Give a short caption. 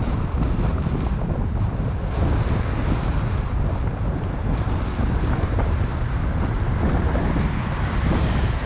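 Wind buffeting the microphone: a loud, steady rumble with no let-up.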